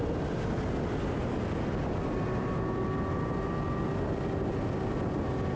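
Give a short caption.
Motorcycle under way at a steady speed: a heavy wind rush on the microphone over a steady engine tone.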